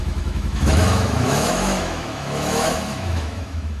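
Polaris RZR 4 side-by-side's engine running and revved up twice, pitch rising and falling each time.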